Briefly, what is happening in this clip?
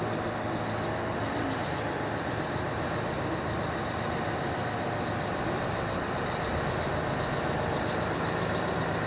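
Diesel engine of a Matterhorn Gotthard Railway HGm 2/2, a small two-axle diesel-electric locomotive, running steadily with a high whine as it creeps out of the depot shed.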